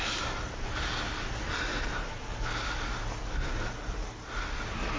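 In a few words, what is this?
breathing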